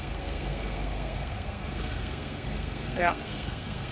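Toyota Vios's 1.5-litre four-cylinder engine idling steadily, a low even hum.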